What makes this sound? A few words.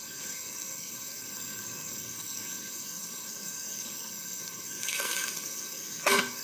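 shishi-odoshi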